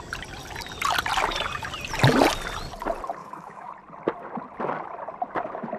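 Water splashing and trickling as a toque macaque moves in the lake, loudest about one to two seconds in, then lighter scattered drips and splashes.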